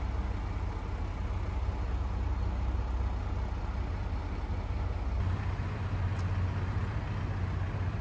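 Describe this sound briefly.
KiRo 185 diesel railcar engines idling steadily with a low hum while the train stands at the platform.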